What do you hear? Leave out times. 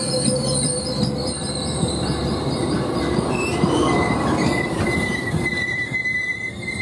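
Metrolink bilevel passenger cars rolling slowly past with their wheels squealing: a steady high squeal over the low rumble of the cars.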